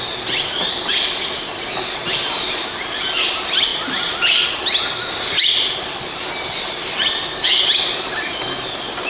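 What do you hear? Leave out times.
Wild birds calling.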